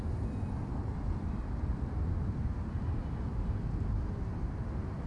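Outdoor street noise: a steady low rumble of road traffic, with wind buffeting the microphone.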